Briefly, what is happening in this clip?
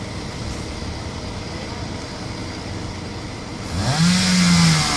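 Steady outdoor background noise.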